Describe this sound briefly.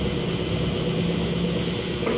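A steady mechanical hum.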